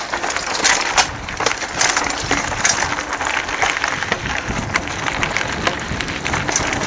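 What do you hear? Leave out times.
Mountain bike riding down a rough dirt trail: a steady crunch of tyres on dirt and gravel, with constant rattling clicks and knocks from the bike and camera jolting over bumps.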